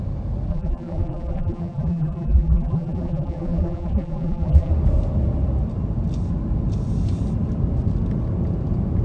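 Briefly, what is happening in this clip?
Inside a car's cabin: a steady low engine rumble while stopped in traffic.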